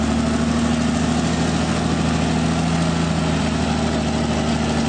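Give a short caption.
Caterpillar D6R XL crawler bulldozer's diesel engine running steadily as the dozer pushes a blade-load of dirt and rocks.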